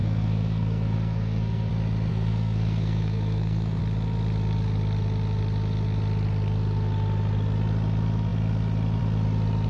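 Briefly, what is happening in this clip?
A John Deere 5042D tractor's three-cylinder diesel engine running steadily under load while cultivating, heard from the driver's seat. The drone holds an even pitch and loudness throughout.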